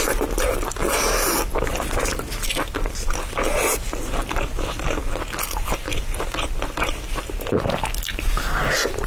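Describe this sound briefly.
Close-miked mouth sounds of biting and chewing sauce-coated meat on the bone: irregular bites and chews throughout, with occasional crunches.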